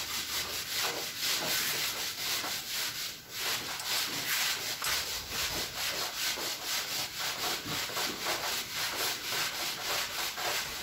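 Whiteboard eraser wiping across a whiteboard in quick, repeated back-and-forth strokes: a faint, rhythmic rubbing hiss, with a short pause about three seconds in.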